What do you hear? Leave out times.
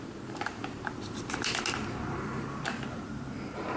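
Plastic and metal clicks and snaps as a Super 8 film cartridge is fitted into a Bell & Howell 8429 Autoload Super 8 camera and the camera is closed.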